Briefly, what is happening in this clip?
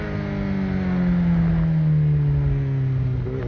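Motorcycle engine heard from on board: its pitch falls as it slows, holds low.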